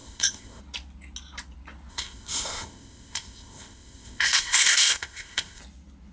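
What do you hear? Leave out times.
Metal chopsticks and a spoon clicking and scraping against ceramic bowls during a meal, in scattered light taps.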